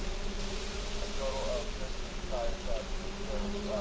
County Memorial Forest - Ojibwe Forest Rally Stage 11
The sounds of rally cars passing our marshal location for the Ojibwe Forest Rally